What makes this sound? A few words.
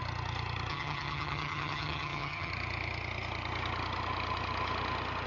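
tractor engine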